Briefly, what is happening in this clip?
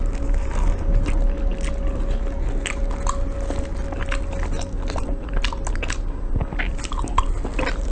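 Close-miked mouth sounds of a person biting and chewing soft chocolate mochi: a dense run of quick, sharp wet clicks throughout.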